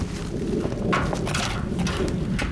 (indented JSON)
{
  "title": "Sasino, at gamekeeper's gate - little goat",
  "date": "2013-06-28 18:29:00",
  "description": "three little goats ran up the the gate and started chewing on oak tree leaves.",
  "latitude": "54.76",
  "longitude": "17.74",
  "altitude": "31",
  "timezone": "Europe/Warsaw"
}